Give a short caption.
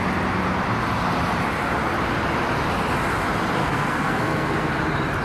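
Steady road traffic noise from cars, with a faint low hum underneath.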